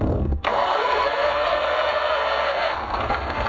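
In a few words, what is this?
generator engine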